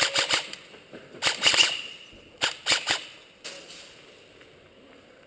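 Airsoft electric gun (AEP) firing rapid strings of shots. A string of about five comes first, another of several follows about one and a half seconds in, three more come near the three-second mark, and then a single shot.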